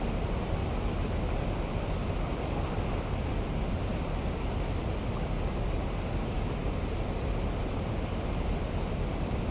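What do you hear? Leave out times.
Steady rushing noise with no distinct events, unchanged throughout.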